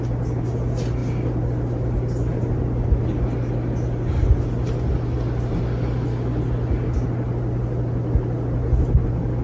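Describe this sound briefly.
Hunter 2nd Century Original ceiling fan running with four blades: a steady motor hum over the rush of moving air, with occasional short low thumps.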